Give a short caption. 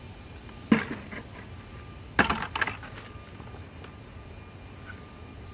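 Plastic buckets of foam being handled by hand.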